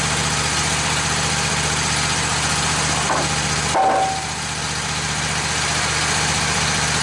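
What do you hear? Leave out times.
Wood-Mizer LT15 portable sawmill's engine idling steadily with the blade not cutting.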